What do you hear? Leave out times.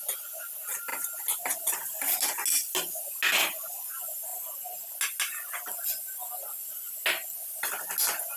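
A spatula scraping and knocking around a pan as it stirs dry besan (gram flour) being roasted.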